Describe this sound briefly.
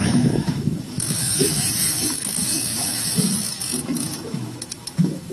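Conventional saltwater fishing reel being cranked by hand, its gears grinding in irregular spurts as line is wound in.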